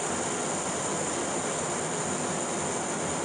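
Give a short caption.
Thinly sliced steak sizzling in hot vegetable oil in a pot on medium heat: a steady frying hiss.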